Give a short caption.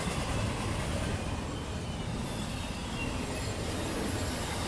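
Freight train of autorack and double-stack container cars rolling past at speed: a steady heavy rumble and clatter of wheels on rail, with high-pitched wheel squeal rising and fading several times.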